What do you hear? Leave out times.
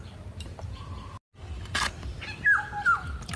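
An animal's short, high whining calls, each dropping quickly in pitch, about five in all, some in close pairs, among sharp clicks from a blade cutting raw green bananas.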